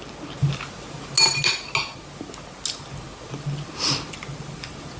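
A metal spoon clinks twice against a ceramic bowl about one and a half seconds in, the strikes ringing briefly. A few softer taps and quiet chewing come around them.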